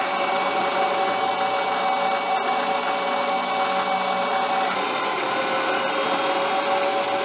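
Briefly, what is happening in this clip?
Small metal lathe running with a steady whine as its cutting tool turns down a steel rod into a small sleeve.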